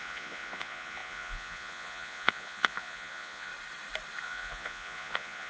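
Steady outdoor hiss by the water, with a few sharp ticks and clicks scattered through it, the two loudest close together just after the middle.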